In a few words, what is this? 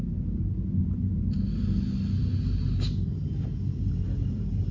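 vape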